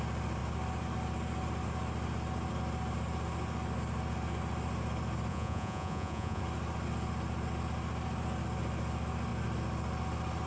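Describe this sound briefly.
An engine idling steadily: a constant, unchanging low drone.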